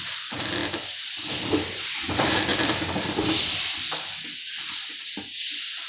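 Plaster of Paris ceiling moulding being rubbed smooth by hand, a continuous run of back-and-forth scraping strokes on the set plaster, at its fullest in the middle.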